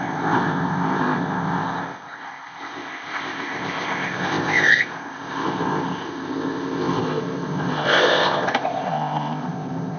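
Ford Bronco's engine, which has an exhaust leak, revving up and down several times as it is driven over dirt, with a hard rev and the wheels spinning in the dirt about seven and a half seconds in.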